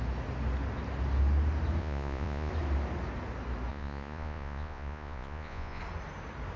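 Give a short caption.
A passing vehicle.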